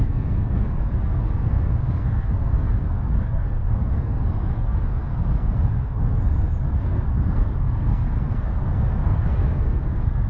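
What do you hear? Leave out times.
A car driving steadily on an open road: a constant low rumble of road noise from the tyres and engine, with no changes.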